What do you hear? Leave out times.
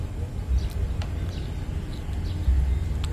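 Baby monkey chewing fresh green stems and leaves close up, making small irregular crunching clicks over a steady low rumble.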